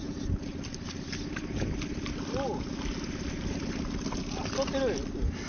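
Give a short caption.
Boat motor running steadily with a low hum.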